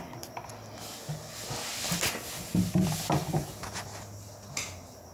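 Plastic Lego bricks clicking and clacking faintly as they are handled on a wooden tabletop: a few scattered light knocks, the firmest about two to three and a half seconds in.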